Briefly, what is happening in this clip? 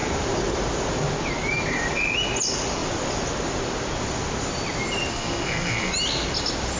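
Eurasian blackbird singing.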